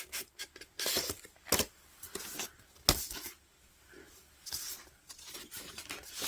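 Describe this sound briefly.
Cardboard LP sleeve and paper inner sleeve being handled: rubbing and sliding.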